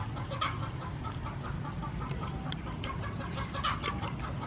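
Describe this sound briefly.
Chickens clucking in the background over a steady low rumble.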